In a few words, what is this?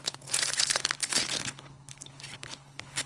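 foil wrapper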